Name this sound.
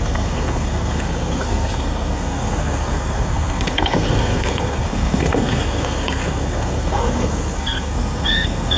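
bird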